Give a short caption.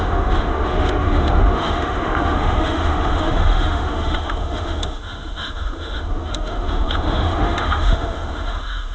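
Riding noise from an e-mountain bike on a downhill trail: wind rumbling on the microphone, tyres rolling over the ground and the bike rattling, with many small clicks and knocks throughout.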